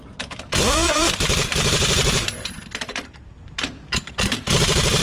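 Large pneumatic impact wrench running on a truck's wheel nuts: a burst of rapid hammering that opens with a rising whine as the air motor spins up, about half a second in, lasting nearly two seconds. A few clicks follow, then a second short burst near the end.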